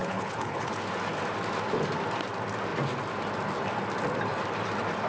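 Food frying in shallow oil in a wok, a steady crackling sizzle that cuts off suddenly near the end.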